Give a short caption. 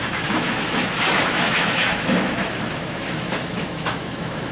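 Heavy diesel engines of a Hitachi EX8000 mining excavator running hard, a steady drone with surges of noise.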